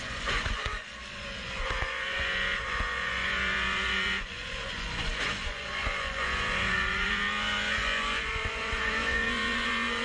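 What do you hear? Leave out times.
Metro 6R4 rally car's 3-litre V6 engine, heard from inside the cabin, pulling hard under acceleration. Its pitch climbs through each gear and drops sharply at every gear change, several times in a row.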